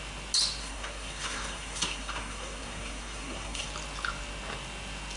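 A person eating fish and fufu with the fingers: chewing with scattered sharp mouth smacks and clicks, the loudest about half a second in.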